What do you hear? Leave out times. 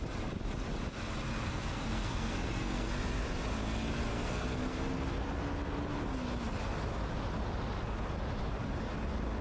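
Car driving through city traffic: a steady rumble of engine and road noise, with an engine's pitch rising and falling a few times.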